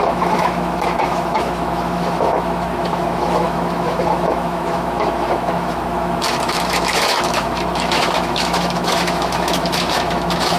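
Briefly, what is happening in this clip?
A steady mechanical hum of several tones, with scattered light clicks and taps.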